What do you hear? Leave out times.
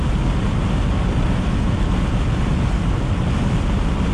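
Steady road and wind noise of a car driving at speed, heard from inside the cabin: a loud, even rush, deepest in the low range.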